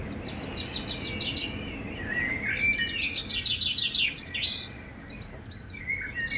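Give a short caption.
Wild birds singing.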